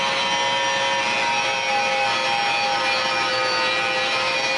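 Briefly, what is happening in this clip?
A power sander running steadily: a constant whine over a rough, rasping noise, typical of body filler being sanded down on a steel dozer blade.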